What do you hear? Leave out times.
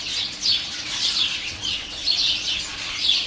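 A large colony of house sparrows chirping together, dozens of birds calling at once in a dense, unbroken chatter.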